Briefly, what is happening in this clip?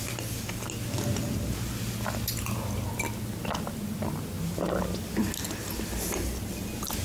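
Close-up mouth sounds of eating.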